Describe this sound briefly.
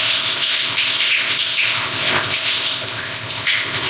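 Showerhead spraying water in a steady, even hiss, with a faint low hum underneath.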